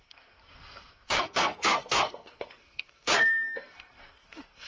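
Sig Sauer P365 9mm pistol firing: four quick shots about a quarter second apart, then a fifth shot a second later followed by a brief high ring.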